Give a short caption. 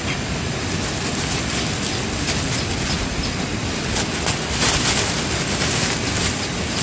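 A thin plastic bag of cooked rice crinkling as it is handled, in a few short rustles.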